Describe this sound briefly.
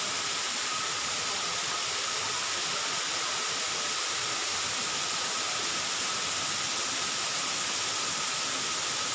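Small waterfall pouring down a rock face and splashing into a shallow pool: a steady, unbroken rush of water.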